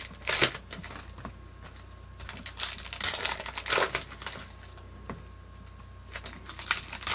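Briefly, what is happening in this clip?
Foil trading-card pack wrappers crinkling and tearing as the packs are opened, in several separate bursts of crackling.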